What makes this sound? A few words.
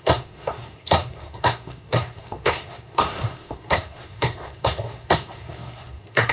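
potato masher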